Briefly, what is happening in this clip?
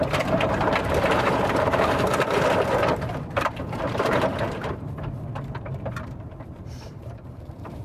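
Fiat Argo Trekking driven over a dirt track: tyres crunching over loose ground and gravel rattling against the underbody in a dense patter, over the steady hum of the 1.3 FireFly engine.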